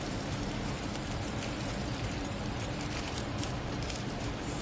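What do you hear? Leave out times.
Steady hiss and hum of background noise, with faint crinkling of a plastic zip-top bag being handled and opened.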